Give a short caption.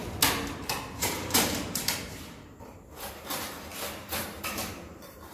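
Swiftlets making sharp clicking calls in fast, irregular runs that echo off the bare concrete walls of the nest house.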